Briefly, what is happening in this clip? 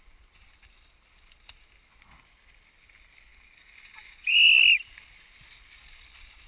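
Mountain bike riding over a rough dirt and gravel trail, heard from a helmet camera.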